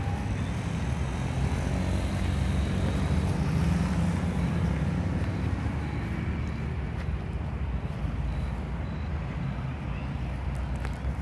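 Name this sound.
road traffic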